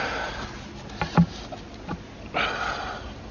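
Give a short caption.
A person breathing hard from exertion while setting a wooden fence post in a dug hole, punctuated by a few sharp thumps.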